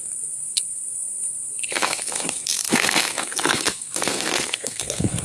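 Dry leaves and palm fronds crackling and rustling in irregular crunches, starting about two seconds in, as someone pushes through dry undergrowth.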